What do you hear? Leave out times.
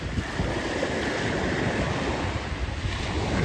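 Small sea waves breaking and washing up a pebble beach, a steady surf hiss, with wind buffeting the microphone in low gusts.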